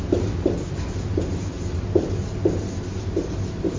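Dry-erase marker squeaking on a whiteboard in a string of short strokes as a phrase is written out, over a steady low room hum.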